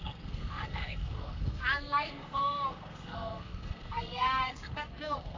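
Men's voices talking in short stretches over a continuous, uneven low rumble.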